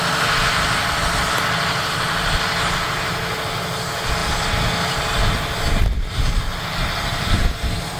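John Deere 8400R tractor's diesel engine running steadily under load as it pulls a strip-till seeder across the field, with a few louder low rumbles in the second half.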